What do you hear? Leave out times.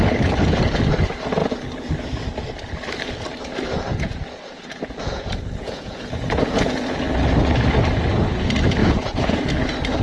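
BMC Twostroke hardtail mountain bike riding fast down a rough, technical trail. Wind buffets the microphone, and the bike and tyres over the rough ground make many small clattering knocks.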